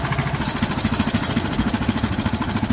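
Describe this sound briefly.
Fishing boat's engine running steadily.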